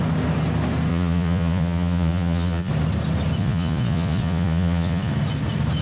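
Truck's diesel engine running steadily as heard from inside the cab, a constant low hum, with a few faint clicks now and then.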